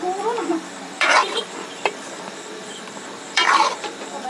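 Metal spatula stirring and scraping chicken frying in thick masala in an aluminium kadhai, with two louder scrapes, about a second in and again near the end, over a faint sizzle.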